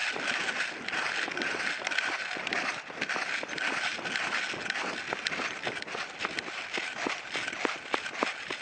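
Running footsteps scuffing and crunching over a dry dirt trail and dry grass, with many short clicks throughout.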